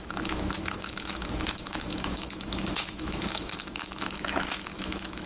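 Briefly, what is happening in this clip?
Packaging crinkling and rustling in a dense run of small crackles, with a few sharper ones, as a toy camera is gently pulled out of its wrapping.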